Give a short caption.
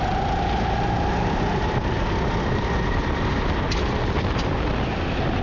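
Racing kart engine heard from on board at speed, its note climbing and dropping again and again as the throttle is worked around the lap, over a steady low rumble of wind and vibration.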